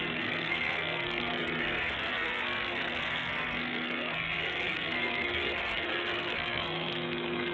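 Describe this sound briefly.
Electric T-REX 700 radio-controlled helicopter running loudly: a steady hum from its electric motor and rotor with a heavy rush of blade noise, its pitch shifting slightly as it flies.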